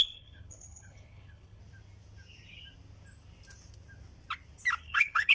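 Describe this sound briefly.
Olive-winged bulbul calling.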